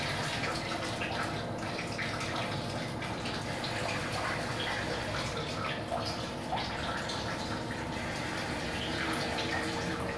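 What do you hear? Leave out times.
Rational SCC61 combi oven running with its display at 100°: a steady fan hum with a constant tone, over watery trickling and small drips inside the cooking cabinet.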